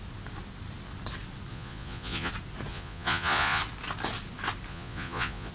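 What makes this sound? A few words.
book page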